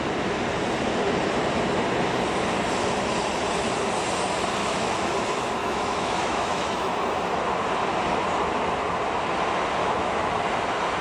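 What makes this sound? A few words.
bullet train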